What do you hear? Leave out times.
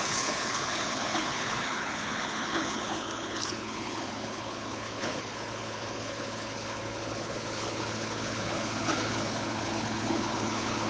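Tractor-driven wheat thresher running steadily, its drum and fans churning as sheaves are fed in.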